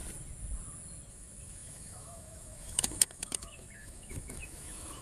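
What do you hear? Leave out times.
Scattered clicks and rubs from hands handling a homemade wooden slingshot and its rubber bands.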